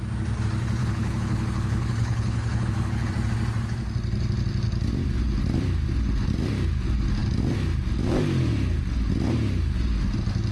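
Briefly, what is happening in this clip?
1995 Ducati 748SP's 90-degree V-twin engine running just after a cold start, settling at idle.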